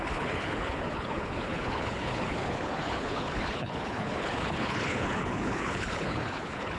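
Sea surf washing in a steady rush, with wind buffeting the microphone.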